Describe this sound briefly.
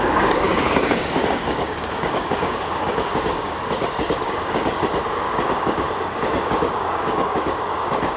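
WAP-4 electric locomotive and its express coaches passing at speed.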